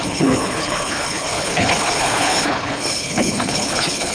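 Live-steam Iver garden railway locomotive running, with a steady steam hiss and several sharp clicks and knocks through the run.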